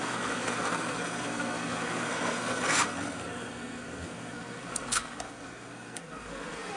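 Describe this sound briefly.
Drill press running with a reamer cutting into a pre-drilled hole in an aluminum plate, enlarging it to a snug fit for pins, with a few short sharp sounds from the cut.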